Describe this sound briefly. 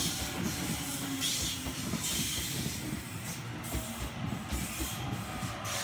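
Waratah double-deck electric train pulling into the platform close by and slowing.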